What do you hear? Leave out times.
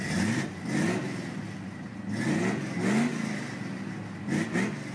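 Classic Ford Galaxie's engine running through its exhaust, blipped repeatedly.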